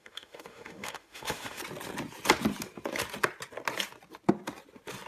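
Small plastic cosmetic bottles clicking and knocking against a moulded plastic tray and a tabletop as they are lifted out and set down, an irregular scatter of light taps.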